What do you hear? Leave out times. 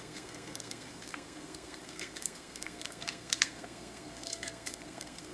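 A cat crunching and chewing small bites of food, with sharp clicks of chopsticks against a plastic bowl scattered throughout.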